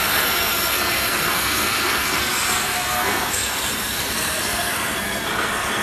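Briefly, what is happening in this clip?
CNC lathes machining aluminium parts: a steady din of machinery with several whining tones, brief high metallic squeals, and a few sharp clicks.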